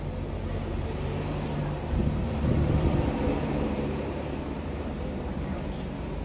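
Steady low mechanical hum with a rumble, like a running engine or motor, swelling slightly about two to three seconds in.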